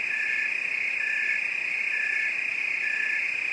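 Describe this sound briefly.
Crickets and frogs calling: a steady, unbroken high trill.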